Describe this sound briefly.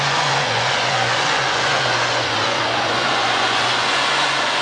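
An Allis-Chalmers D21 super stock pulling tractor's turbocharged diesel running at full power, loud and steady, dragging the weight-transfer sled.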